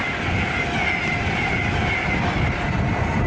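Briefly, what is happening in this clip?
A train running past on the line with a rumble of wheels on rails.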